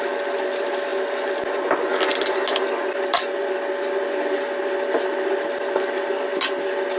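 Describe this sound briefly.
A steady hum holding two or three fixed tones.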